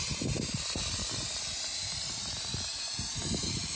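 Air hissing steadily out of a truck tyre as it is aired down before an off-road trail, with irregular low knocks underneath.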